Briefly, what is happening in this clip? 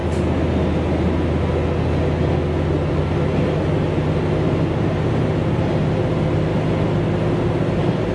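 Diesel railcar running at steady speed, heard from inside the passenger cabin: a continuous engine drone and wheel-on-rail rumble.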